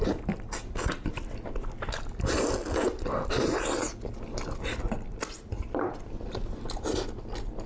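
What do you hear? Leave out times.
Close-up chewing and biting as a person eats braised pork: irregular wet smacks, bites and clicks, with no steady rhythm.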